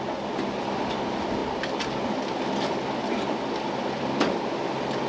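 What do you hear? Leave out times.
Steady rumbling noise, with a few faint light clicks of metal tongs moving wood and coals in a charcoal offset smoker's firebox.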